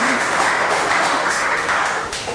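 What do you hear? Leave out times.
An audience applauding.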